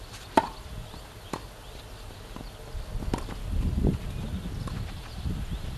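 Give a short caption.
Tennis rally.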